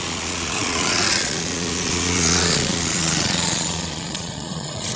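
A motor vehicle engine running steadily, with a hiss of outdoor noise over it.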